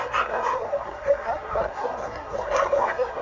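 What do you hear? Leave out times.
Many dogs barking and yipping at once, an overlapping chorus of short calls that goes on without a break.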